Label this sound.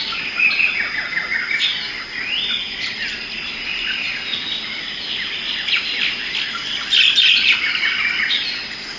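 big cat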